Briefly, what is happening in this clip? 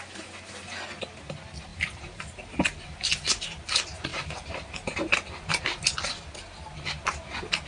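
A person eating rice and curry by hand: wet chewing and lip smacks, with fingers squishing rice against the plate. Many short clicks throughout over a faint low hum.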